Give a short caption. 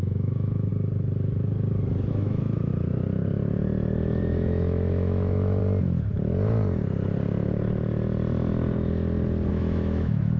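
Kawasaki Z125's single-cylinder four-stroke engine pulling through the gears under way. Its note climbs steadily between shifts and drops sharply at each of four gear changes.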